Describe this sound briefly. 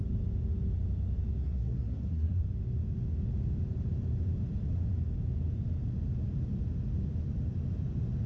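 Cabin noise of an Embraer 145 taking off: a loud, steady, deep rumble from its rear-mounted Rolls-Royce AE3007 turbofans at takeoff power as it rolls down the runway, lifts off and climbs.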